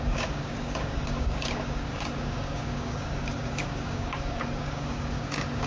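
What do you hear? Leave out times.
Small metallic clicks and ticks of screws and a hex key being handled and turned into an aluminium hub as two screws are put back in, coming in irregular clusters.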